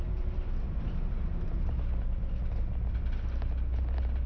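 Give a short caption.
City bus driving on a snow-packed road: a heavy, steady low rumble of engine and tyres, with the engine note drifting up and down as it changes speed, and occasional clicks and rattles.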